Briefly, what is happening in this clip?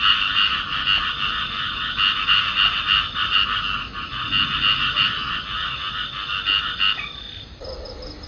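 Night chorus: an insect trills on one steady high note with short breaks.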